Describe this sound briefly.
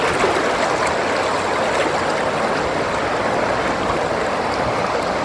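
River current flowing and lapping close by as an inner tube drifts downstream: a steady wash of water.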